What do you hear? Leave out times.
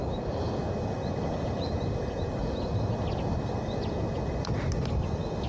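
Common redpolls calling.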